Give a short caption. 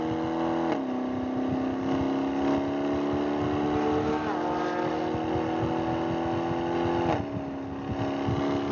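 2017 Audi S6's twin-turbo V8 being driven hard on a race track.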